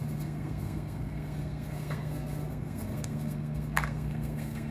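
Steady low room hum with a constant low tone, and one short faint tap about four seconds in.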